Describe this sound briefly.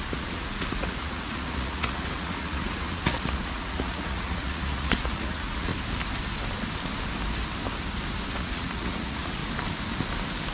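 Wind rumbling on the microphone, with scattered light clicks of footsteps on a tarmac path.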